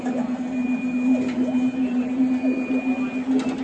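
CNC router gantry's stepper motors driving the spindle head along the table, whining in repeated rising and falling pitch glides as the axes speed up and slow down, over a steady hum and a fainter high whine that breaks off now and then. The head is under test with a capacitive height control, following the height of the work beneath it.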